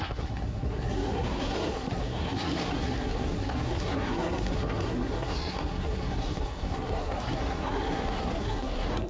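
Wind rushing and buffeting over the microphone during a fast run down a groomed piste, with the board scraping over the packed snow. It cuts off sharply near the end.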